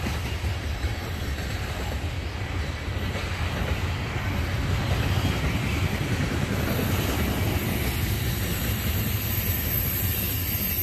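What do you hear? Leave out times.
Covered gondola cars of a loaded trash train rolling past: a steady, loud rumble and clatter of steel wheels on the rails, with a high wheel squeal at times.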